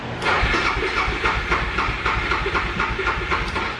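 Suzuki DR650 single-cylinder engine revved up suddenly with the throttle, running with an even pulsing about four times a second for roughly three and a half seconds, then dropping back to idle. It is running on its original main jet, cleaned and refitted in the rebuilt carburetor.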